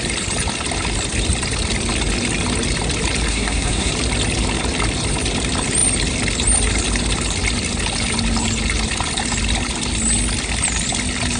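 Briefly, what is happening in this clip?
Small garden waterfall: a thin stream of water trickling off a rock ledge and splashing steadily into a shallow pool.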